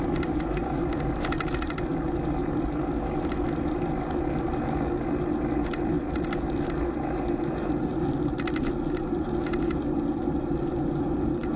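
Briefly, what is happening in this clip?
Bicycle riding noise picked up by a bike-mounted GoPro: a steady, loud rumble of road and drivetrain noise.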